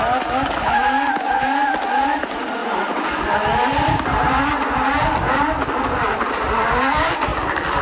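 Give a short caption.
Audi Sport Quattro rally car's turbocharged five-cylinder engine driven hard, its revs climbing and dropping again and again through gear changes as it passes.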